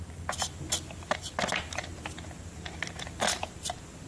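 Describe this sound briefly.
Scattered light clicks and knocks of hands handling a ProMark VR drone's plastic body and its camera cable plug.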